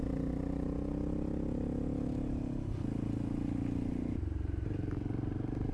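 Adventure motorcycle engine running steadily under way on a trail ride. Its note dips briefly about two and a half seconds in and changes again about four seconds in.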